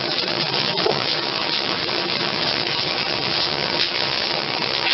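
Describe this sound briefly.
Water running steadily in a tiled room, with a few faint clicks over it.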